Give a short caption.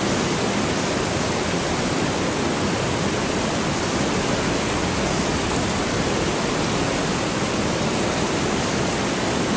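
Whitewater river rapids rushing, a steady even noise of water with no breaks.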